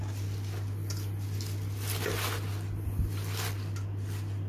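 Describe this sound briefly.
Handfuls of chopped fresh spinach being pushed from a metal colander into a steel pot: leaves rustling and crinkling with many soft clicks and taps.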